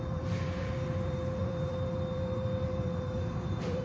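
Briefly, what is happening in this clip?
Car wash machinery running.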